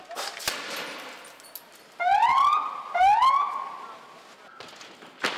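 Two loud rising police-siren whoops about a second apart, with a sharp bang about half a second in and another near the end.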